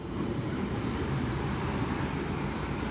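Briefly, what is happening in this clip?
Heavy trucks running, a steady rumble of engines and road noise.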